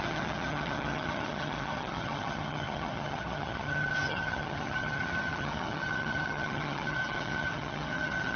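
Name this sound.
dump truck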